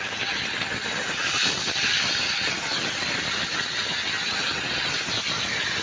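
Bhola fish pieces frying in hot oil in a kadai: a steady, loud sizzle with fine crackling.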